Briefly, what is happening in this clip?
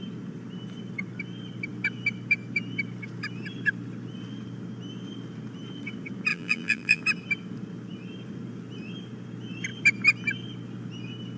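Osprey calling.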